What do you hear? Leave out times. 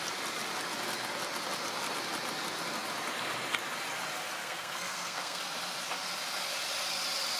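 Model railway train running on the layout's track.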